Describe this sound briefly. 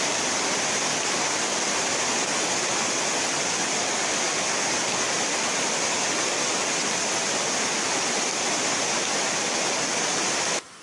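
Flood-swollen muddy water pouring over a dam spillway in a steady, even rush.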